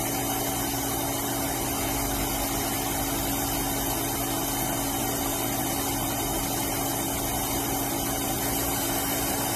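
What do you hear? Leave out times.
Axxair orbital TIG welding system running during an automatic weld on stainless sanitary tube: a steady hum and hiss with a few constant tones, unchanging throughout.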